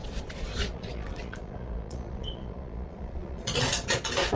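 Spoon lightly clinking and scraping in a frying pan as pepper flakes are stirred into the sauce, then a loud second of rapid clattering of utensil against pan near the end.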